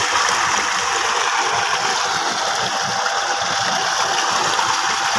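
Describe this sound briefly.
Water gushing from a steel pipe into a concrete tank, a steady rushing splash, as a solar-powered well pump delivers its flow. A faint steady whine sits underneath.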